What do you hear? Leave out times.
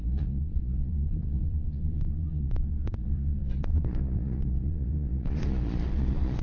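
Airliner cabin noise on descent: the loud, steady low rumble of the engines and airflow heard from inside the cabin, with a few faint clicks.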